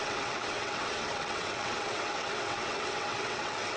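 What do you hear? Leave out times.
Harrison Clausing 600 Group 21x60 centre lathe running steadily with its chuck spinning a long bar, a steady gear whine over the even machine noise.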